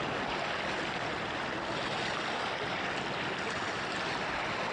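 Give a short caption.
Steady rushing wash of wind and water at the shoreline.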